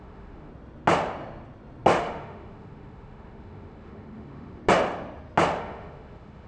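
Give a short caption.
Four gunshots in two pairs.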